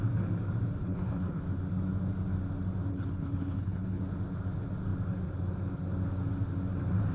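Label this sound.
excavator engine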